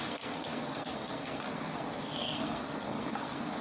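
Steady low hum of a giant honey bee (Apis dorsata) colony massed on its open comb, under a faint hiss with a few small ticks.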